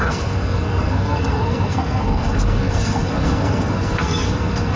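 Backyard hens giving a few soft, faint clucks while foraging, over a steady low rumble.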